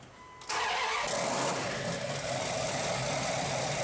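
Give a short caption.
Twin-turbo 5.2 L Magnum V8 with a big cam, started for the first time.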